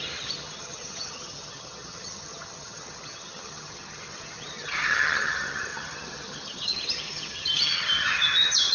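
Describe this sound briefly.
Scary cries from someone's hunt near the nest.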